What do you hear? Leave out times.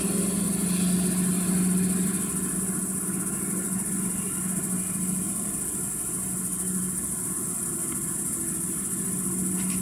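Night insects chirring in a steady high-pitched drone, over a steady low hum.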